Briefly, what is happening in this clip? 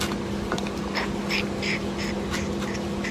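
Eating sounds.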